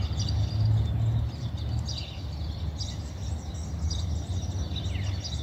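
Outdoor background: scattered short bird chirps over a low steady rumble. Near the end a steady, higher tone with several pitches starts abruptly.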